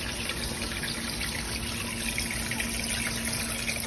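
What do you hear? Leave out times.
Small garden stream trickling steadily over stones into a little pool.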